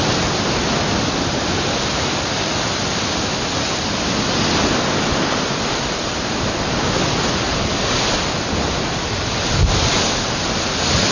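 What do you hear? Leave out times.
Heavy ocean surf breaking into a narrow rocky inlet.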